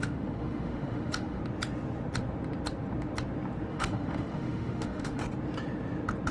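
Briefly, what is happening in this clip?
Hand file scraping and clicking against the edges of a 3D-printed ABS plastic knuckle duster in short, irregular strokes, with a steady background noise underneath.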